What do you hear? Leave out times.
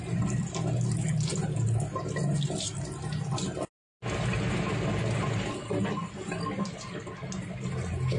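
Tap water running onto okra and yard-long beans held under the stream in a stainless steel sink.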